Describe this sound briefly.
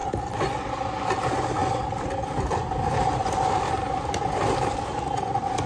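A motor running steadily with a constant hum, with scattered clicks and clatters over it.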